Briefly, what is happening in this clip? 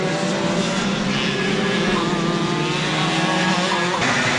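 Several go-kart engines running together at high revs, their pitches rising and falling as the karts accelerate and brake around the track.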